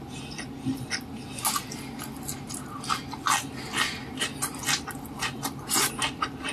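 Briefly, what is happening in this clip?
Close-up chewing of mouthfuls of rice, fish and stir-fried leafy greens, with many short wet clicks and crunches.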